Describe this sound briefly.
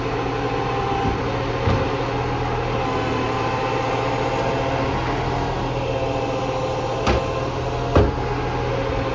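Iveco side-loader garbage truck idling steadily, a constant engine hum with a few steady tones above it. A handful of short, sharp knocks of plastic wheelie bins being handled are spread through it.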